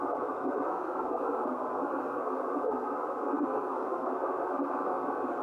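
Steady band static from an Icom IC-730 HF transceiver's lid-mounted speaker, squeezed into the receiver's narrow voice passband, as the tuning knob is turned slightly on the 20-metre band between transmissions.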